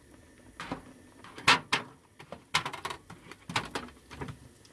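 Metal spoon knocking and scraping against a saucepan as boiled potatoes are tipped out into a foil roasting tray of hot beef dripping: a run of irregular clatters and knocks, roughly one or two a second, the loudest a little under two seconds in.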